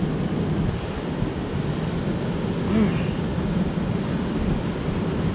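Steady low rumbling noise of wind on the microphone, with a brief vocal sound about halfway through.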